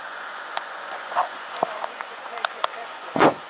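Rain falling steadily on foliage and the paved trail, with scattered sharp ticks of drops, and a single loud thump about three and a half seconds in.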